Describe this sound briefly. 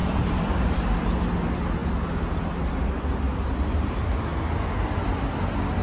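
Buses running with a steady low engine hum amid road traffic, as a single-deck route bus approaches.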